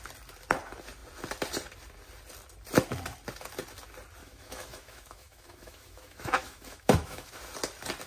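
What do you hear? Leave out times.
Plastic bubble wrap being handled and cut open: crinkling with several sharp, short crackles.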